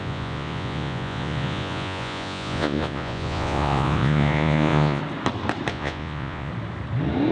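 Mercedes-AMG twin-turbo V8 driving off under throttle: a low exhaust rumble that revs up about halfway through and again near the end, with a string of sharp exhaust pops and crackles between the revs.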